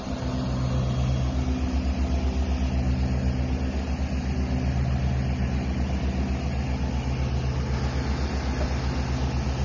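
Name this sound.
engine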